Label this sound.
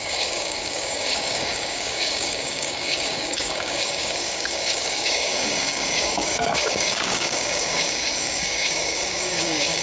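insects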